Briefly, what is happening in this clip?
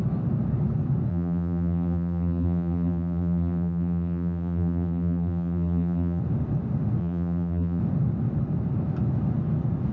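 Steady low rumble of a jet airliner cabin at cruise altitude: engine and airflow noise heard from inside the cabin, unchanging throughout.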